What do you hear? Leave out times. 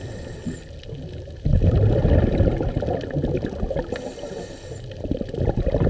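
A scuba diver's regulator breathing underwater.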